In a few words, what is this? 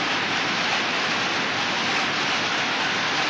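noise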